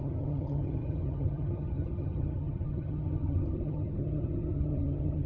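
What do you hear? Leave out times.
An Odakyu 60000-series MSE Romancecar electric train heard from inside the passenger cabin as it runs through a subway tunnel: a steady low rumble of wheels and running gear.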